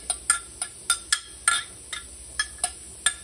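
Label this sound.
spoon and glass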